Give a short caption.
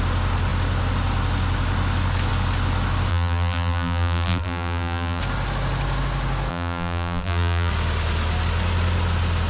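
Tractor engine running steadily while it lifts and places round hay bales onto a feed wagon, its pitch and level changing abruptly a few times.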